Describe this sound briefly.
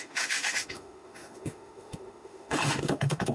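Tableware handling at a dining table: a plastic drink bottle and a fork clicking and tapping against the table and plastic bowls. There is a quick run of clicks.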